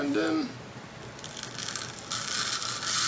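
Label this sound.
spoon in sand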